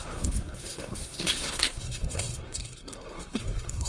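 Scattered light clinks and knocks over a low wind rumble on the microphone.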